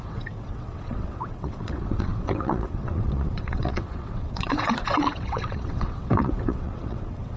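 Wire crab trap being shaken and dunked at a boat's side: water sloshing and splashing, with the wire cage rattling and knocking in a few sharp strokes about five seconds in and once more a little later.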